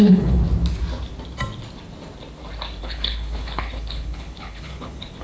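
Eating instant noodle soup with chopsticks and a wooden ladle: light scattered clicks of the utensils and quiet chewing, after a short spoken 'hein' at the start.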